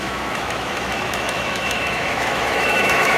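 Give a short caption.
O-gauge three-rail model train running on the layout, its rolling rumble growing louder as it approaches.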